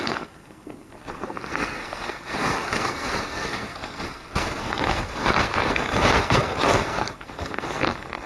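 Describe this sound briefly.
Plastic bag and clothing rustling and crinkling right against the camera microphone, with irregular crackles and small knocks as gear is handled.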